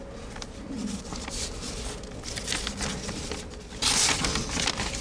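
Sheets of paper shuffled and rustled close to a lectern microphone, with a louder rustle about four seconds in.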